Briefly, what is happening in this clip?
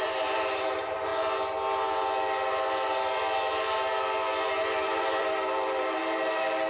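Amtrak Dash 8 locomotive's multi-chime air horn sounding for a grade crossing: two long blasts.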